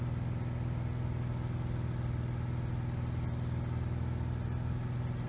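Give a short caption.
Cessna 180 Skywagon's six-cylinder piston engine and propeller running steadily in flight, heard from inside the cabin as a loud, even drone with no change in pitch.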